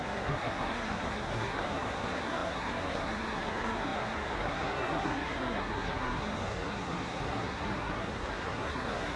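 Steady, even rush of running water.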